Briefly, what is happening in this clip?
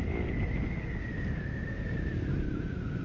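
Suzuki GSX-R 750's inline-four engine running at a steady cruise on the move.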